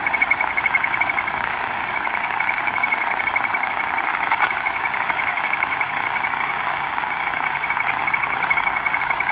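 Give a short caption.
Shortwave radio speaker playing a jamming signal laid over a numbers station on 11421 kHz AM: a steady, unbroken chirping hiss with a fluttering high tone, with no pauses.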